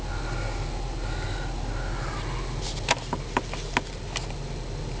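Steady low hum of a 2003 Nissan Maxima idling, heard from inside the cabin. From about halfway through come a series of light plastic clicks and knocks as the sun visor is flipped down and handled.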